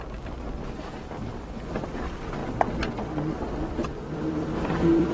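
Truck driving slowly over a rough dirt trail, heard from inside the cab: a steady low engine rumble with scattered knocks and rattles, and a brief louder hum near the end.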